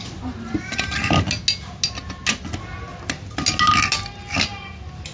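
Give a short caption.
Metal clinking and rattling of a socket wrench on the bolts of a washing machine motor's pressed-steel housing as the bolts are tightened down.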